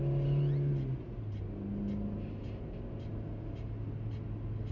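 Steady car cabin drive noise: engine and road rumble heard from inside the moving car. Just after the start a low droning tone sets in abruptly, then steps down to a lower steady drone about a second in, with faint ticks about twice a second.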